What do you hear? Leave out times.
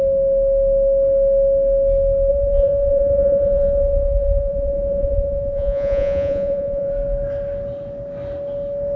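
A single steady pure tone, held without a break and gliding very slowly upward in pitch, over a low rumble with a few faint soft knocks and rustles.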